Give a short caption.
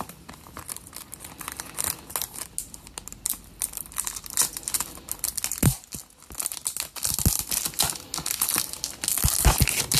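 Plastic shrink-wrap being torn and peeled off a Blu-ray case.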